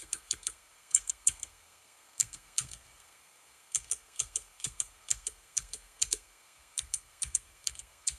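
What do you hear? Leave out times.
Typing on a 60% mechanical keyboard with clicky Cherry MX Green switches: a fast, uneven stream of sharp key clicks and bottom-out clacks, broken by a few short pauses.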